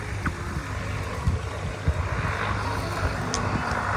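Wind buffeting the microphone as a fluctuating low rumble, with a few light rustles and snaps from leafy plants being handled.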